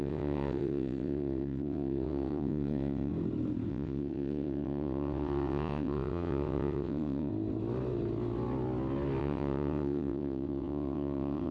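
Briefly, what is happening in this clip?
Four-stroke pit bike engine running under a rider on a dirt track, revving up and falling back again and again as the throttle opens and closes through the gears, with occasional knocks from the rough ground.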